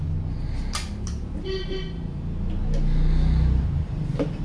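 A few sharp plastic clicks as a nozzle and extension tube are snapped onto a cordless blower, over a steady low rumble that swells about three seconds in. A short vehicle-horn toot sounds about two seconds in.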